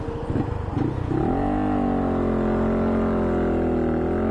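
Honda Monkey's 125 cc single-cylinder engine, fitted with an aftermarket cam, idling with an uneven putter. About one and a half seconds in it pulls away from a stop, its note rising quickly and then holding steady as the bike accelerates.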